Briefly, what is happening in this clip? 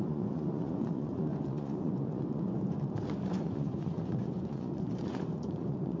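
Cabin noise of an Airbus A340-300 landing: a loud steady rumble of airflow, engines and landing gear as it touches down and rolls out.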